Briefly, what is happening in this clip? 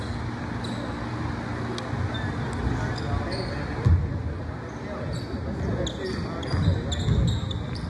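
Basketball bouncing on a gym's hardwood floor amid echoing players' and spectators' voices.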